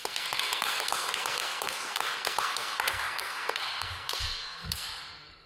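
Audience applauding, with single sharp claps standing out from the general clapping. The applause dies away near the end.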